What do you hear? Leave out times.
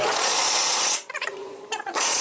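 Cordless drill pre-drilling pilot holes through steel angle brackets into wood in two short runs.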